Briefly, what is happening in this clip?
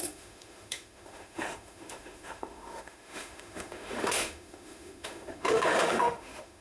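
Light clicks and a few clattering knocks as small metal parts and the lathe's way cover are handled.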